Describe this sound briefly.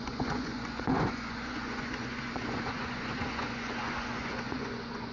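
Walthers HO scale subway train running along the track.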